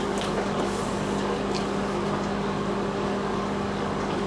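A steady low hum, as from an appliance or fan motor, with a few faint ticks.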